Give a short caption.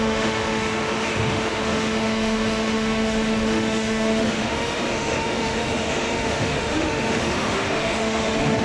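Hydraulic cardboard baler running: its electric motor and hydraulic pump give a steady hum with a whine.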